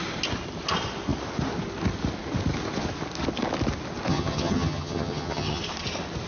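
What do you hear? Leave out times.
Horse moving on sand arena footing.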